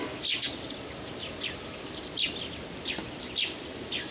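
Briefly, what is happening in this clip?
Small songbirds chirping and singing.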